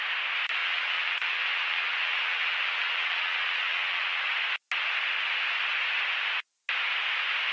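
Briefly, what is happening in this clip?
Steady static hiss from an aircraft radio and intercom feed, with no engine or voices heard.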